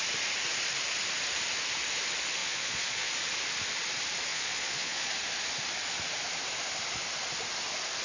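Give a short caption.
Small waterfall: a thin stream of water running and splashing down a steep rock face, a steady hiss.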